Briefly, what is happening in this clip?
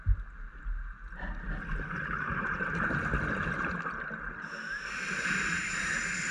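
Scuba diver breathing through a regulator underwater.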